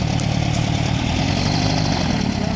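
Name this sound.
boat engine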